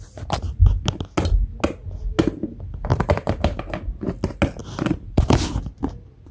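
Small plastic Littlest Pet Shop figures handled and moved about on a wooden surface, giving irregular taps, clicks and scraping.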